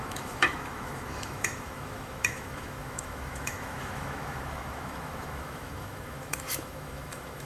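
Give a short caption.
Close-miked chewing of loaded carne asada fries, with sharp clicks now and then as a fork picks at the food in glass dishes.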